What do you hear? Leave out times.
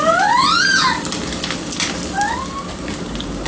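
A cat meowing.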